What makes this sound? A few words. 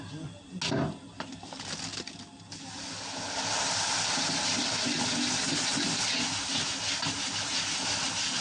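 frying oil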